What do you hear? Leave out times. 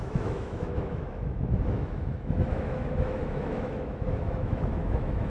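Buses passing close on a wet street: engine hum and tyre hiss on wet tarmac, with wind buffeting the microphone.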